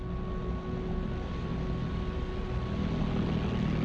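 V-1 flying bomb's pulsejet engine running: a steady low drone.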